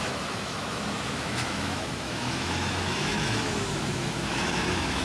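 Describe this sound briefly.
City street traffic.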